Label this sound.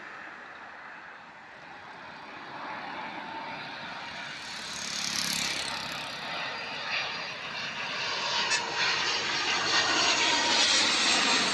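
jet airliner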